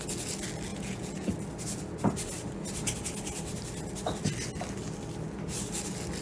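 Cajun seasoning shaken from a shaker can over raw chicken wings: a faint, scratchy hiss of granules in a string of quick shakes, with a few light knocks.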